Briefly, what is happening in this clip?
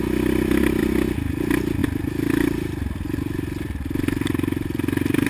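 Yamaha Raptor sport quad's engine running under the rider, revving up and easing off several times as it is ridden over sand, heard close from a chest-mounted camera.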